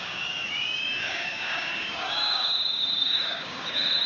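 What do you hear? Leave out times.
Football stadium crowd noise with shrill whistling over it.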